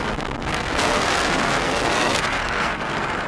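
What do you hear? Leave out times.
Heavy wind rushing over the microphone of a camera mounted on a hang glider's upright in flight.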